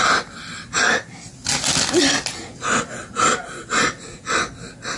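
A child huffing and gasping rapidly through an open mouth, about two sharp breaths a second, with a brief pitched cry a little past two seconds in: panting against the burn of spicy Flamin' Hot Cheetos.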